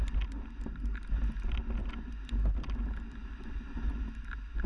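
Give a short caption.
Heavy wind rumble on the microphone over a continuous rushing noise with scattered knocks and rattles, as from riding a moving dog sled over snow.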